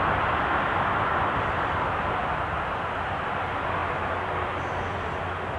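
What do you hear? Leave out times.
Airbus A330-300 freighter's twin jet engines running on the runway: a steady rush of engine noise with a low rumble under it, fading gradually as the aircraft moves away.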